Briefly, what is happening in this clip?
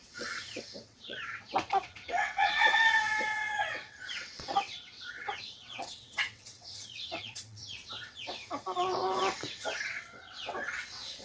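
Domestic hens clucking and calling on and off, with many short clicks in between.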